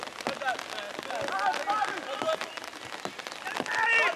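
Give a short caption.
Football players shouting and calling to each other on the pitch, with scattered sharp clicks and knocks.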